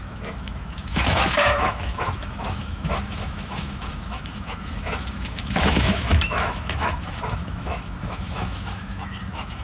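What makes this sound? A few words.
dog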